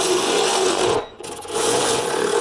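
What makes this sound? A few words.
cordless ratchet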